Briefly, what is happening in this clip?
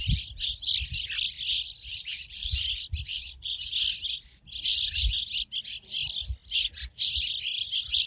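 A group of juvenile cliff swallows chirping and twittering, dense and continuous, with irregular low thumps underneath.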